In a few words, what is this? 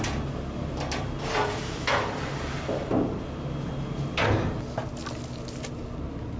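smoker grate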